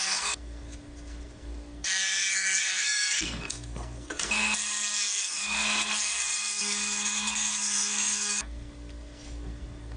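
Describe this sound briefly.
Dremel rotary tool with a cutoff wheel cutting a slot into a foil-covered wooden lure body. It runs in three spells.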